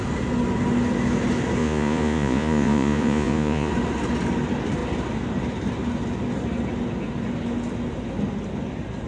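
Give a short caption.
Argo Parahyangan express passenger train, hauled by a CC 206 diesel-electric locomotive, running through the station without stopping: its carriages rumble past on the rails, with a steady low hum.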